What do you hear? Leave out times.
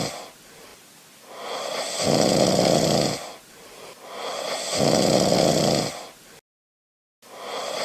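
A man snoring slowly and evenly.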